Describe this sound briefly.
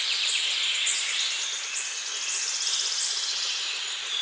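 Woodland songbirds singing, several overlapping songs and sharp chirps that swell and fade in waves over a faint steady hiss.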